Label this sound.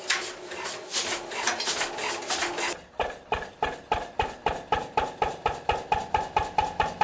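diesel engine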